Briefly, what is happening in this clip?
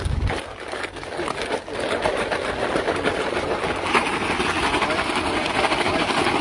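Water running from the tap of a water tank into a plastic bag, over a steady low engine-like hum.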